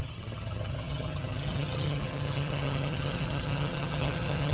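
John Deere 5050 D tractor's three-cylinder diesel engine working hard as the 4WD tractor strains to pull its sand-buried rear wheels out. The engine gets steadily louder and steps up about two seconds in, then holds at high revs. A short knock is heard just at the start.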